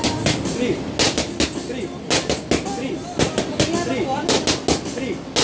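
Boxing gloves smacking focus mitts in fast combinations: sharp slaps in quick runs of about three, a new combination roughly every second.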